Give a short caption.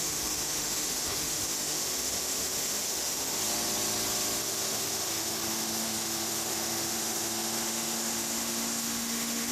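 Johnson outboard motor running steadily at speed, pulling a boat that is towing tubes, over a steady rushing noise of water and wind.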